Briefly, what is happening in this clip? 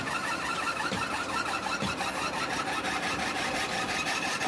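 Aggregate conveyor belt running loaded.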